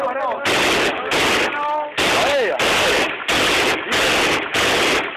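Rifles fired into the air in long bursts of rapid automatic fire, starting about half a second in. The shots are so loud that they distort into near-continuous blasts broken by short pauses. Men shout over the firing.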